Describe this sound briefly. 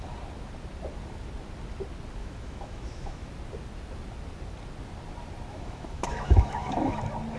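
Steady low noise of wind and water around a small fishing boat.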